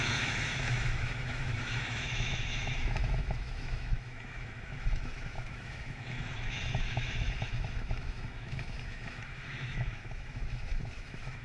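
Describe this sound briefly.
Skis hissing and scraping over groomed snow during a downhill run, with wind rushing over the microphone and a few scattered knocks.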